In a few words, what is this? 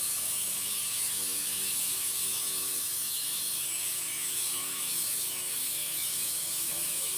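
machine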